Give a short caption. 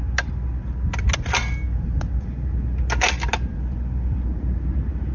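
A few sharp clicks and clacks from handling the rifle on its tripod: a single click.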